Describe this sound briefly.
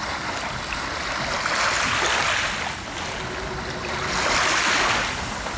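Small waves lapping on a sandy shoreline.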